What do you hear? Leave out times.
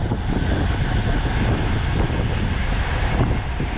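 Wind rushing over a bike-mounted camera's microphone at race speed: a loud, steady buffeting rush.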